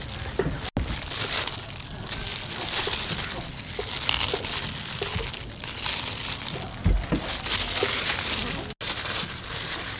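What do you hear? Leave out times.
Green bananas being peeled with a knife: the blade scraping and slicing through the thick peel and the peel torn away by hand, with repeated crinkly tearing sounds.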